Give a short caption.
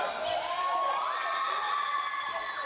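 Basketball game in a gym: a ball bouncing on the court with repeated short thuds, amid indistinct shouts and chatter from players and onlookers, echoing in a large hall.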